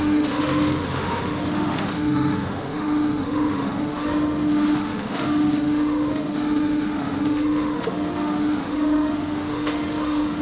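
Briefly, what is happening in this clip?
Lift car travelling at full speed through its shaft, heard from on top of the car.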